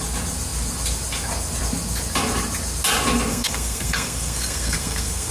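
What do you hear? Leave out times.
Scattered light metal clicks and clinks as a brass drain-plunger linkage is fed through a bathtub's overflow opening and the overflow cover plate is fitted.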